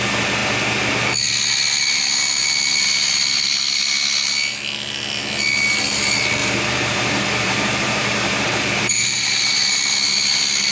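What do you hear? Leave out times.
Table saw with a wobble dado head running and nibbling a 3/4-inch-deep half-lap joint across a 2x6 board in repeated passes. There is a steady motor hum under it all.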